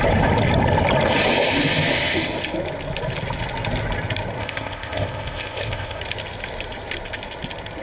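Underwater: a scuba diver's exhalation through the regulator, a burst of bubbling lasting about three seconds, followed by a quieter steady underwater hiss with scattered faint clicks.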